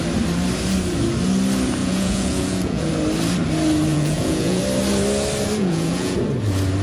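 Rock crawler's engine revving in repeated throttle bursts as it climbs a rocky, muddy slope, the pitch rising and falling. The revs drop near the end.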